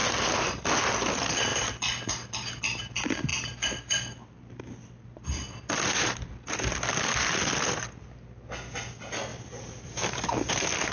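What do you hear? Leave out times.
Something crunchy being chewed close to the microphone, in several bursts of crunching and crackling with short pauses between them.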